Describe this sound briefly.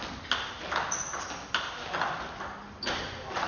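Table tennis rally.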